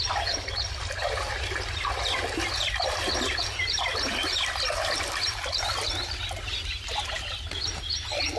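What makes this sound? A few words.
bird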